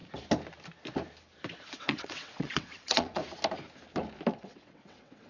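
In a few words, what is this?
knocking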